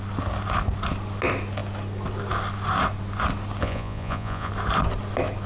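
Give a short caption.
Carving chisel pushed by hand through a wooden relief panel: a steady run of short crisp cuts and scrapes.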